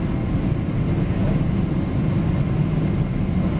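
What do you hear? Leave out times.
Inside the cabin of a Boeing 777 taxiing: a steady low rumble from the idling engines and cabin air, with a faint steady high whine above it.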